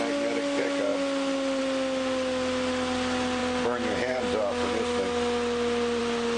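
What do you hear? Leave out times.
Bedini-Cole window motor running, giving a steady hum with a few clear tones that drift slowly lower in pitch, as the rotor gradually slows.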